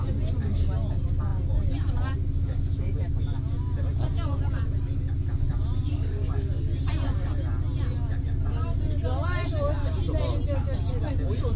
福澳碼頭, Nangan Township - In the cabin
In the cabin, Tourists